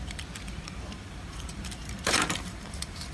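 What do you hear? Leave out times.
Hands handling a small plastic toy car and a paper sticker sheet: faint scattered clicks and taps.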